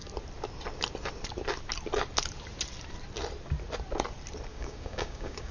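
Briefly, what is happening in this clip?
A person chewing a mouthful of chicken curry and rice, with many short, irregular mouth clicks.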